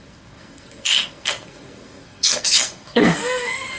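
A person's short breathy puffs and snorts of held-back laughter, three of them, then a louder voiced laugh breaking out near the end.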